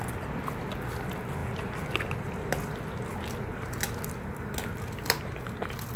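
Renascence Bulldogge puppy chewing a whole raw tilapia: quiet, irregular crunches and clicks of teeth working through the raw fish and its bones.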